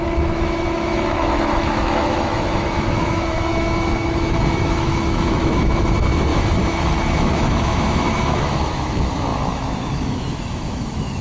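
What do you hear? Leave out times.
SAB Goblin 500 electric RC helicopter in flight: a steady motor and gear whine with rotor swish that swells and fades several times as it passes and turns.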